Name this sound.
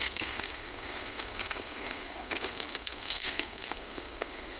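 plants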